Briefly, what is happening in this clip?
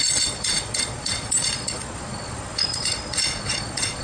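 Steel nuts and a washer clinking and rattling on a threaded rod as it is handled and slid through a power steering rack housing.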